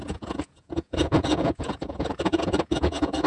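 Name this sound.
power tool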